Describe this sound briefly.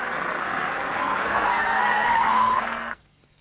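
Jeep driving in and skidding to a halt on a dirt surface.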